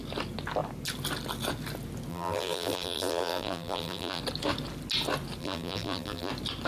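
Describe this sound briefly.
Close-miked eating of vegetarian mì Quảng noodles and toppings: steady chewing with many short, wet mouth clicks.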